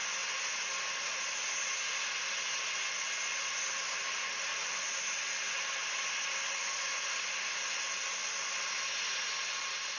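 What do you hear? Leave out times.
Jet engines of an Airbus A320-family airliner running at idle.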